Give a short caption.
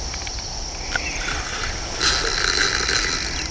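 Steady high-pitched drone of insects.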